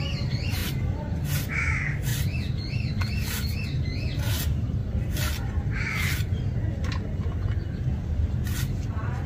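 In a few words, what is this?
crow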